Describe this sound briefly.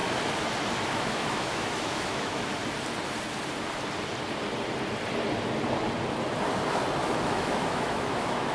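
Ocean surf: a steady rushing of breaking waves that swells and eases slowly.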